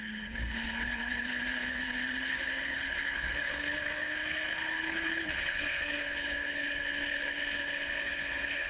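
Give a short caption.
Radical race car's motorcycle-derived engine running hard at racing speed, heard from the open cockpit. Its note rises and falls with the throttle through the corners.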